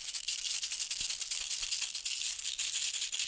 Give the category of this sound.
Sound effects > Objects / House appliances